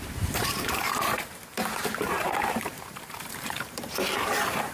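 Liquid sloshing in a pot of fish gravy with coconut milk, in three noisy stretches of about a second each, with a few light clicks.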